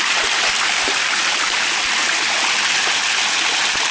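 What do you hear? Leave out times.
Steady rush and splatter of fountain jets falling into a shallow stone pool, with a dog's paws sloshing through the water.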